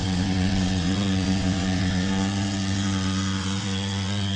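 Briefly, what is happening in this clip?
Small pit-bike engine running at steady high revs.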